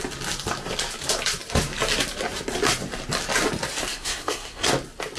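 Plastic shrink-wrap on a cardboard box crinkling and crackling as hands handle it and start peeling it off, with sharper crackles about one and a half seconds in and again near the end.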